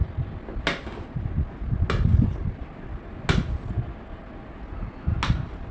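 Knife cutting through blocks of soap base on a steel plate. Each stroke ends in a sharp click of the blade on the metal, five times, a second or more apart.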